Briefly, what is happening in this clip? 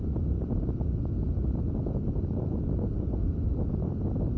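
Wind buffeting the 360 camera's microphone aboard a sailing beach catamaran: a steady low rumble that does not let up.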